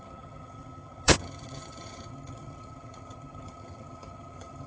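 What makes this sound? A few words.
boat engine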